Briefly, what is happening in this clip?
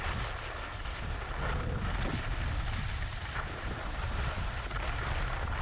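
Wind buffeting a moving camera's microphone during a ski descent, a steady rumble that swells and eases, with skis hissing and scraping over groomed snow.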